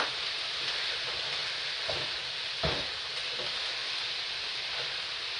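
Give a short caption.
Sausages and a potato hash frying in skillets, with a steady sizzle. A few sharp clacks come from a metal utensil knocking the pan as the food is stirred and turned.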